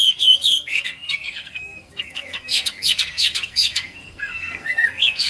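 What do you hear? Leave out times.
Caged Chinese hwamei singing loudly: a rapid, nearly unbroken stream of varied slurred whistles.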